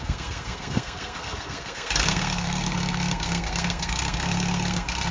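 Sand rail's air-cooled VW engine being cranked, catching about one and a half seconds in and then running steadily at a fast idle.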